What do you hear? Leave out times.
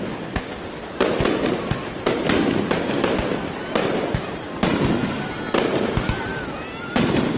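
Fireworks going off in quick, irregular succession.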